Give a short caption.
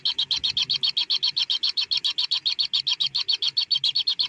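Kingfisher nestlings begging in the nest burrow: a continuous high, rapid ticking buzz, with a few louder flare-ups scattered through it.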